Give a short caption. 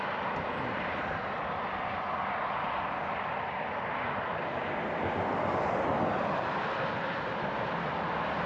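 Road traffic passing on a multi-lane road, a steady rush of tyres and engines that swells as vehicles go by, loud enough to drown out talk.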